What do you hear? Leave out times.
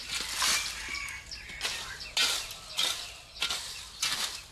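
A long-bristled broom sweeping dry leaves over bare earth, with repeated swishing strokes and rustling leaves.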